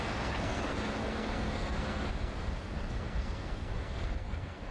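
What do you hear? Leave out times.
Fendt 724 tractor's six-cylinder diesel engine running steadily while working a Gregoire Besson six-furrow reversible plough.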